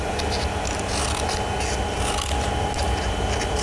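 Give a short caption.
Scissors cutting coloured card in a zigzag.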